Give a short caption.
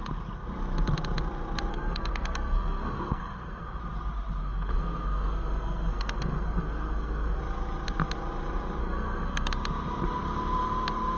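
Go-kart running at speed around a track: a whine that rises and falls in pitch with its speed, over a steady low rumble of wind on the onboard microphone. Scattered clicks and rattles come through throughout.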